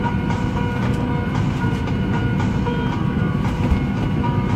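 Cabin noise inside a parked Boeing 737-800 during boarding: a steady low hum with a few faint clicks and knocks.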